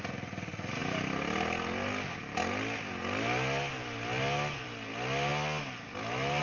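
Yamakoyo PG435 four-stroke brush cutter engine running. There is one sharp click shortly before it is revved up and down four times in a row, and it drops back toward idle near the end. The engine is test-running on its stand.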